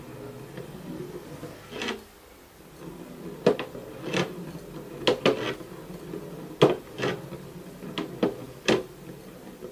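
Glass bottles rolling across a tabletop with a low, steady rumble, broken by about ten sharp knocks and clinks as the bottles are set down, caught and tapped against the table.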